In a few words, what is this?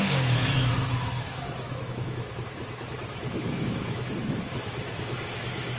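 motorcycle engine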